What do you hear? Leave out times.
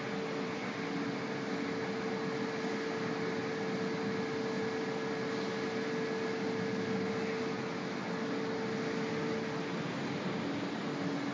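Robotic waterjet cutting cell running.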